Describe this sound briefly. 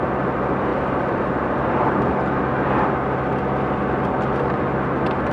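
Car interior while driving: a steady hum of road and tyre noise with a constant low engine note.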